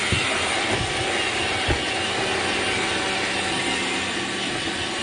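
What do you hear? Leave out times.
Roomba robot vacuum running, a steady whir of its motor and brushes, with a few dull thumps along the way.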